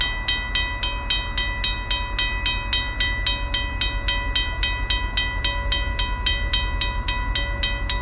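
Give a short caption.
Griswold Signal Company No. 52 railroad crossing bell ringing.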